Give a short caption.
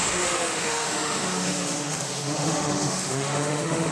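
Several dirt-track stock cars racing, their engines at high revs, overlapping engine notes sweeping up and down in pitch as the cars pass through the turn.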